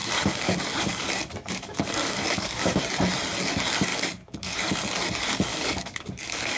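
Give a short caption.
Vintage KyM 9290 Mokka manual conical burr coffee grinder being hand-cranked about 32 turns through a 7 g dose of coffee beans, set to its finest setting with the burrs just touching. The burrs make a steady crunching, crackling sound, with a few brief breaks in the cranking.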